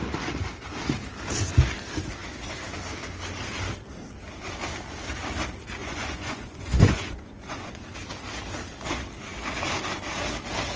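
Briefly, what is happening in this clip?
Paper and plastic packing wrap crinkling and rustling as a hand rummages through it inside a cardboard box, with a few dull thumps.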